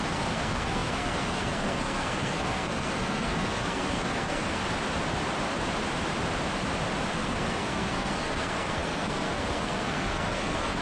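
Steady rushing of flowing water, an unbroken even hiss without surges.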